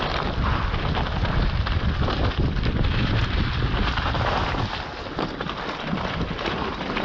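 Mountain bike descending fast over loose rock and scree: tyres crunching on stones and the bike rattling over continual small impacts, with wind buffeting the microphone.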